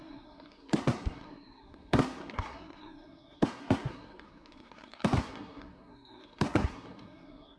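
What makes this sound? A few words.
fireworks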